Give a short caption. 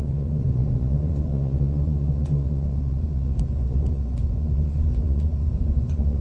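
ITX-Maum electric multiple-unit train running: a steady low rumble of wheels on rails with a faint steady hum over it and a few scattered clicks.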